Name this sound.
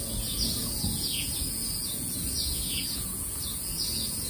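bird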